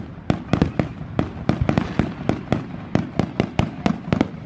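Firecrackers popping in a rapid, steady string, about four to five sharp cracks a second, some louder than others.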